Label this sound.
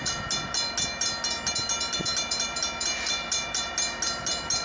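train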